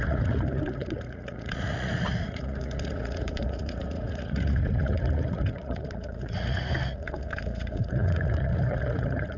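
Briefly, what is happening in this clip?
Underwater scuba breathing through a diver's regulator.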